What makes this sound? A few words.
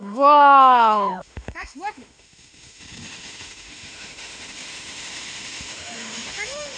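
fireworks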